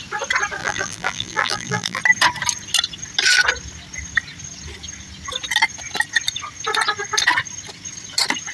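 Plastic impeller and diffuser stages of a submersible pump clicking and clinking as they are handled and slid onto the pump shaft: irregular sharp clicks and knocks, with a short scraping rustle about three and a half seconds in.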